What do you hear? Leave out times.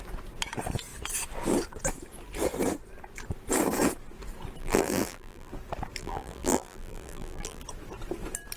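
A person eating wide noodles close to the microphone: chewing and small wet mouth clicks.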